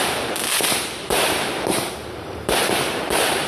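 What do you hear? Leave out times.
Aerial fireworks bursting overhead.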